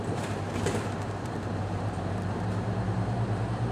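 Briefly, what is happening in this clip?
Cabin noise of a Scania K310UB city bus underway: its diesel engine hums steadily under tyre and road noise.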